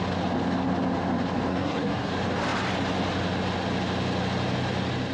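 Pickup truck engine running steadily with road and wind noise while driving, with a brief rush of noise about two and a half seconds in.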